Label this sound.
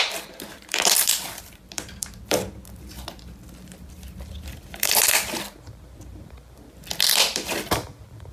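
slime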